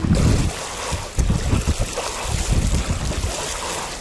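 Wind buffeting the microphone in uneven gusts over lapping water and the splash of a stand-up paddle board's paddle strokes.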